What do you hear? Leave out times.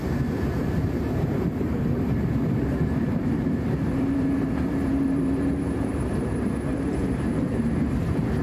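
Coaches of an Indian Railways express train rolling slowly past, a loud steady low rumble of wheels on rails.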